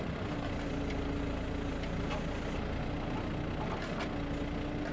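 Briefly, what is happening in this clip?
Radio-controlled toy excavator running: a steady engine-like hum.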